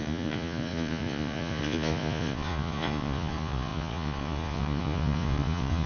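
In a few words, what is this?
lathe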